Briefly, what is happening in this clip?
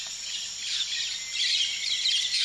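Outdoor nature ambience.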